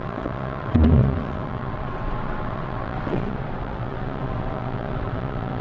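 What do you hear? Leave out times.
Steady hum of a sheet-metal folding machine running while a steel strip is bent on it.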